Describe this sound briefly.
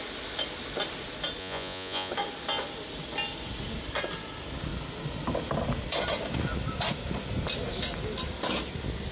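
Replica early steam locomotive standing in steam, hissing steadily.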